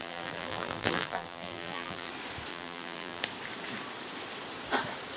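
Packing tape and cardboard being picked at and torn open by hand: scattered short crackles and rips, the loudest about half a second in, over a steady background hiss.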